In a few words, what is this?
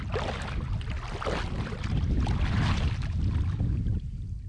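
water splashing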